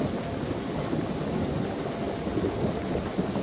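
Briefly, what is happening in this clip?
Steady rain with rolling thunder.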